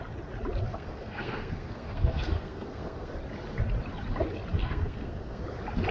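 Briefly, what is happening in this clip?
Small waves lapping and splashing against the rocks at the lake's edge, with uneven wind rumble on the microphone.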